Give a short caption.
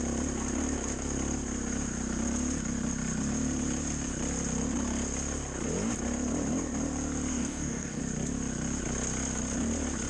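Off-road dirt bike engine running under constantly changing throttle while riding a slippery singletrack, heard from the rider's own bike. The engine note rises and falls, with brief drops in loudness where the throttle eases off.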